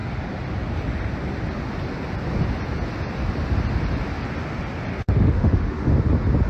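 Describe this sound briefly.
Storm wind and rough, rushing water (surf and floodwater), with wind buffeting the phone's microphone, a steady noise throughout.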